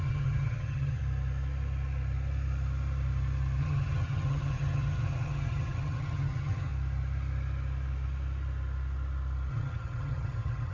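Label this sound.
car engine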